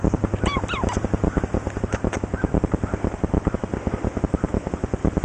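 A domestic cat close to the microphone gives two short chirping meows about half a second in and a brief higher call a little later, over a steady, rapidly pulsing low rumble.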